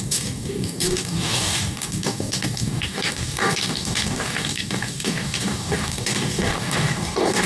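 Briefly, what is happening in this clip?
Green chillies frying in hot oil in a pan.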